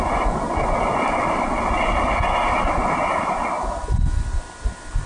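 A long, steady breath blown onto a spark caught in a piece of charred wood, ending about three and a half seconds in, with low thumps of handling underneath.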